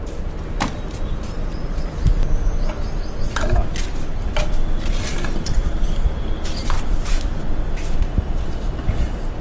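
Plastic pipe and fittings being handled and pushed together: scattered irregular clicks and knocks, with a low rumble of wind on the microphone.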